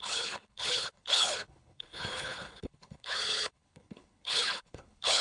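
Cordless driver driving screws into a plastic underbody splash shield in about nine short trigger pulls. Each time the motor whirs up and back down in pitch, and one longer run comes near the middle. The screws are only being started, not tightened down.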